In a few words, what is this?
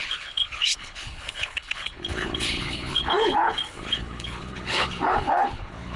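dog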